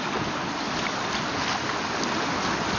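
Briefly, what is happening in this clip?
Steady rush of creek water around a small boat drifting downstream, with some wind on the microphone.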